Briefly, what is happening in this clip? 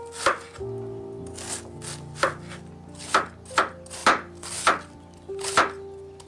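Chef's knife cutting through a head of green cabbage on a wooden cutting board, shredding it.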